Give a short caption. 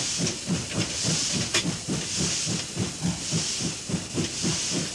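NSW 50 class steam locomotive No. 5069 under way.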